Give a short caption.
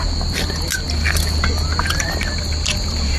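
Eating rice and pork curry with the fingers from a steel plate: scattered clicks and scrapes of the hand mixing food on the plate, and chewing. A steady high insect trill runs underneath.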